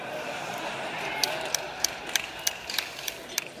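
Theatre audience laughing and murmuring, with a run of about eight sharp hand claps, roughly three a second, in the middle.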